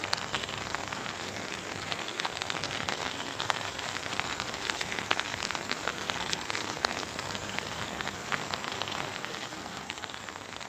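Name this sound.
river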